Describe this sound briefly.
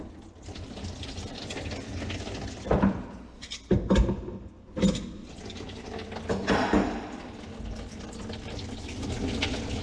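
Knocks and clunks at a backed-up kitchen sink.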